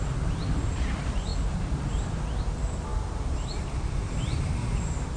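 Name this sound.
insects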